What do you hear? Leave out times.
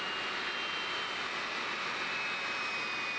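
Boeing 767 turbofan engines winding down after shutdown at the stand: a whine that falls slowly and steadily in pitch over a continuous rushing hum.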